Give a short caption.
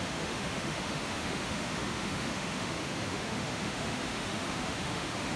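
Flooded creek, swollen by heavy rain and running unusually high, rushing over rocks in churning rapids: a steady, loud roar of water.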